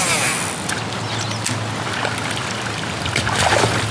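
Sharp clicks and knocks from a fishing kayak and its gear, twice, over faint lapping water. A short whirring hiss comes at the very start.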